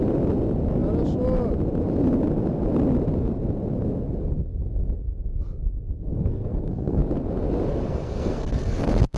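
Wind buffeting an action camera's microphone at the top of a tall chimney, a loud, low, steady rumble. It briefly thins around the middle, then grows louder with sharp breaks near the end as the jumper falls and swings on the rope.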